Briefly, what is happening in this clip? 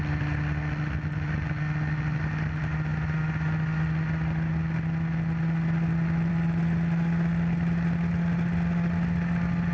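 Comer 50cc two-stroke kart engine heard onboard, running at steady high revs.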